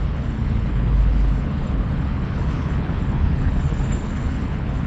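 Steady road traffic noise from a city street, an even hiss over a strong low hum with no distinct events.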